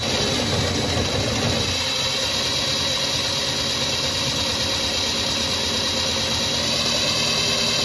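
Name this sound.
fluid pump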